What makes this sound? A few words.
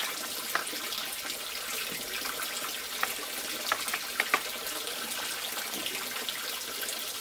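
broom handles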